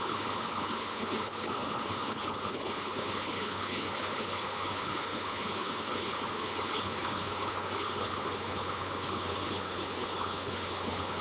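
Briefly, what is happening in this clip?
Agcostar 8360 tractor's Cummins 855 diesel engine running steadily under load while pulling a vertical-till tool, a constant low drone.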